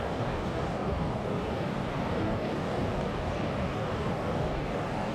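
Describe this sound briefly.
Steady rush of a fast river running over rapids, an even roar with no breaks.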